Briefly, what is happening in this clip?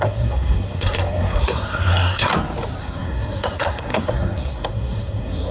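Scattered sharp metal clicks and clinks as a bolt is handled and fitted by hand in a car's engine bay, over a low steady hum.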